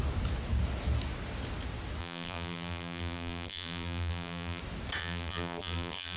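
Small scissors snipping through the lace front of a human-hair wig: faint, scattered clicks, most of them in the second half.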